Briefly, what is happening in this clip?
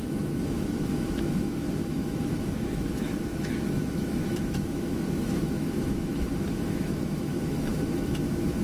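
Boeing 737-700's CFM56-7B jet engines running, heard from inside the cabin beside the wing: a loud, steady rumble with faint steady whine tones over it.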